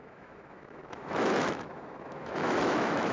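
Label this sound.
wind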